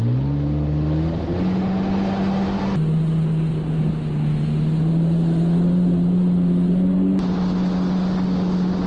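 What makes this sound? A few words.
jet ski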